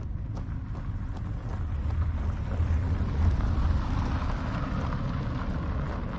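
A road vehicle passing the runner, its noise swelling to a peak about halfway through and fading again over several seconds, over the runner's steady footsteps.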